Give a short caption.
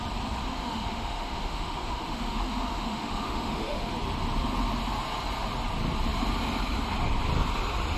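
Small car driving slowly over a rough dirt track: the engine runs with a steady low rumble under the noise of tyres on earth and stones.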